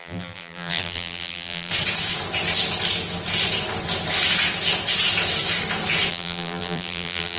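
Bath tap turned on about a second in and running steadily, water pouring into a bathtub.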